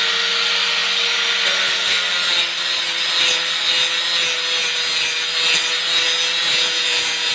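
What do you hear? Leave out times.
Electric angle grinder running with a steady whine, its disc grinding against a piece of wood with a continuous rasp.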